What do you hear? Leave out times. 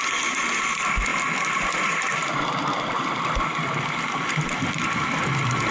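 Underwater ambience among the legs of an offshore oil platform: a steady hum of several tones with scattered clicks and knocks, and now and then a swell of bubbling from scuba divers' exhalations.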